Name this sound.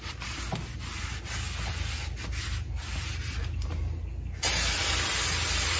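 spray can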